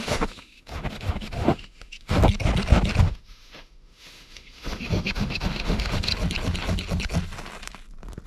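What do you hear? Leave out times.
Dry grass tinder being crunched and crumpled by hand in a fire pit.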